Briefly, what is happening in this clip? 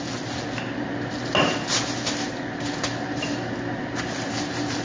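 Dishes and utensils clinking and knocking now and then in a kitchen over a steady hum.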